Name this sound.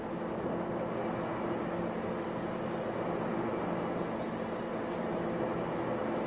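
steam locomotive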